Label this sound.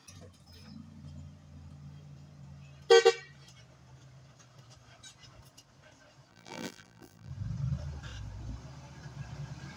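dump truck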